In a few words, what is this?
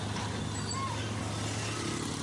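diesel engine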